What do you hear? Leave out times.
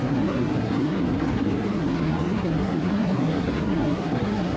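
Suzuki GSX-R 750 inline-four engine running at a steady pitch while riding, under heavy wind noise on the helmet microphone.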